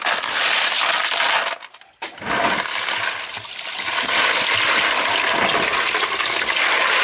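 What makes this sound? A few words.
water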